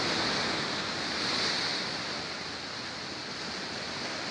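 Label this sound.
sea waves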